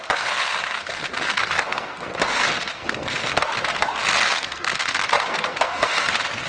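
Fireworks going off: a constant hissing and crackling that swells and fades every second or two, scattered with many sharp pops and cracks from small aerial bursts.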